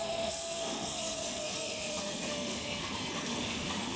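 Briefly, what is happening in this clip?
Indian Railways express hauled by a WAP-7 electric locomotive running through a station at speed without stopping.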